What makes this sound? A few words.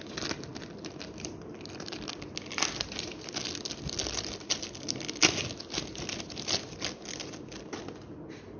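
plastic bag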